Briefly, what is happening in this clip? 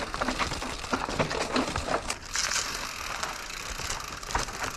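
Canyon Neuron full-suspension mountain bike rolling downhill over dry leaves, dirt and rock: tyres crunching through the leaf litter while the bike rattles and knocks over the rough ground.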